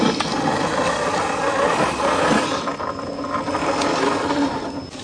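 Electric motor and gearbox of a radio-controlled scale Mercedes G-Class crawler whirring as it drives over rocks and dry leaf litter, with scattered clicks and crunches from the tyres; it fades about five seconds in.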